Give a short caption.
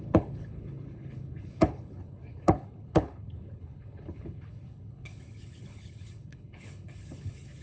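Heavy knife chopping into a small tuna on a wooden block: about seven sharp chops, spaced unevenly.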